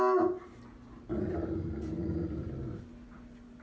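Bloodhound baying: one loud, deep-pitched call that breaks off about half a second in, followed by a quieter low rumble lasting about two seconds. It is the young dog's protective, aggressive reaction to new people.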